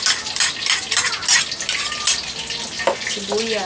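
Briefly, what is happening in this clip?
Metal fork tapping and scraping a small ceramic bowl in a quick run of sharp clicks, knocking chopped onion into a stainless steel mixing bowl. A few scattered clinks follow as a spoon stirs in the steel bowl.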